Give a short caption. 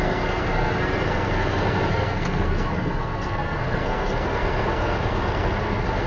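Diesel engine of a 2002 Mitsubishi Fuso Aero Bus coach with a manual gearbox, heard from inside the cabin, pulling steadily with rising engine pitch.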